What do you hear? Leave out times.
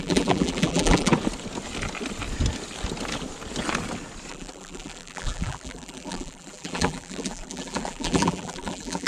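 Wind buffeting the microphone of a handlebar camera on a moving touring bicycle, a heavy rumbling rush.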